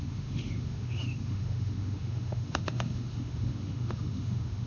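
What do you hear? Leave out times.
Savannah monitor crunching a hornworm.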